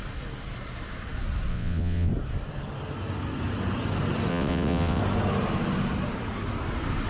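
A motor vehicle drives past on a city street over steady traffic noise. Its engine grows louder from about three and a half seconds in and is loudest about four and a half seconds in.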